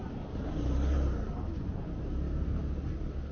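Large motor scooter's engine pulling away close by: a low rumble that swells about half a second in, then eases off.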